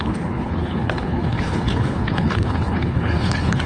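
Steady low outdoor background hum with a few faint clicks as a phone battery is handled and pressed onto a phone's back.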